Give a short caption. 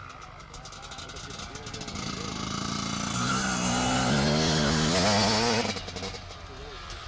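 Motocross motorcycle engines on a snow track.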